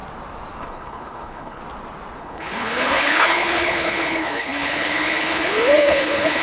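Small quadcopter drone's motors spinning up suddenly, about two seconds in, with a whine that rises in pitch and then holds steady as it hovers.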